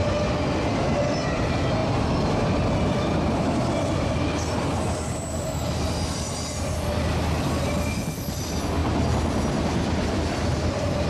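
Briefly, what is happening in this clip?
Freight train cars rolling past, a loud steady rumble of steel wheels on rail with a thin squeal from the wheels running through it.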